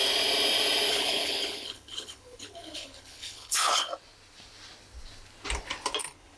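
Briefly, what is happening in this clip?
About seven quick clicks.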